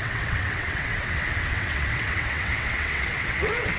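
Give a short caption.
Heavy rain pouring onto wet, puddled pavement: a steady, even hiss.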